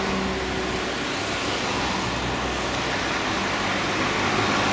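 Steady outdoor traffic and rail-yard noise, an even rushing hiss with a faint low hum, growing slightly louder in the second half.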